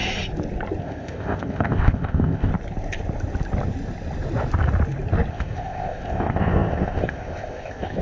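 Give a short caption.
Muffled underwater camera audio.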